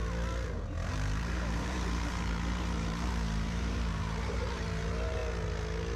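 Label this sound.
UTV engine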